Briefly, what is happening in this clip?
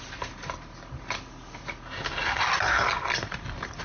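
Spoons and a utensil scraping and clinking in a plastic mixing bowl as butter is mixed into flour for a pie crust, in irregular bursts.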